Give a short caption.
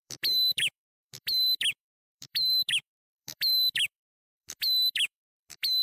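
Repeated lure call of the prenjak atas (ciblek klawu), a small songbird, played as a loop.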